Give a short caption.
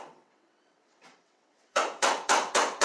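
Hammer rapidly tapping staples into a wooden post to fasten electrical cable.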